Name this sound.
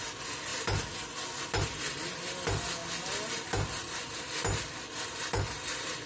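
sledgehammer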